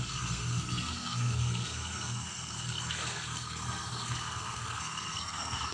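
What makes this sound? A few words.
motor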